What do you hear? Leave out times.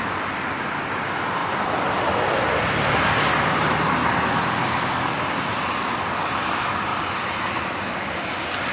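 Airbus A320-214 jet engines heard from beside the runway during approach and landing: a steady rushing jet noise that swells and fades several times.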